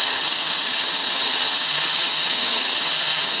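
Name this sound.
welding arc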